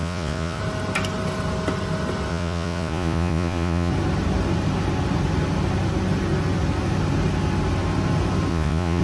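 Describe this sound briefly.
A spiral dough mixer running.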